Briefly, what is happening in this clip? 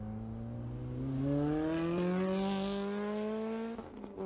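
Supercharged Lotus Exige S's four-cylinder engine, its custom valved exhaust wide open, driving by hard.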